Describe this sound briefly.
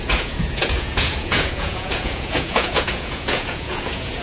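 Bubble-wrap packaging being cut open with scissors and handled: irregular crinkles, crackles and snips of plastic.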